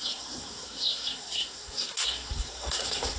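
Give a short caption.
Small birds chirping repeatedly, with a few sharp clinks of a metal spoon against dishware.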